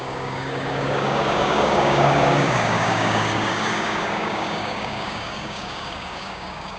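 A motor passing by, with a rushing hiss: it swells to its loudest about two seconds in, drops in pitch as it goes past, then fades.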